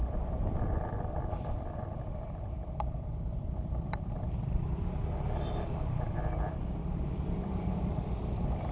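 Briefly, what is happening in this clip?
Motorcycle riding along a street: its engine running steadily under heavy wind rumble on the bike-mounted camera's microphone, with a few sharp clicks.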